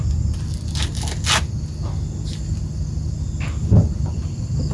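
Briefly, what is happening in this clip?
Steady high-pitched insect chorus, with scattered sharp cracks and crunches.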